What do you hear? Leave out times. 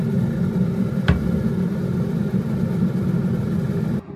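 Kitchen sounds of making pickle brine: sugar poured into a pan of water and vinegar and stirred.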